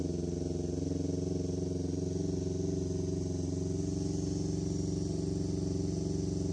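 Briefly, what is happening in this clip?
Yamaha MT-25's 249 cc parallel-twin engine running steadily through an R9 H2 full-system exhaust, the bike standing still.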